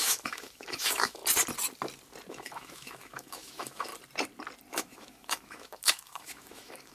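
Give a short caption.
A person chewing braised pig's trotter (jokbal) close to a clip-on microphone, with many small mouth clicks and smacks.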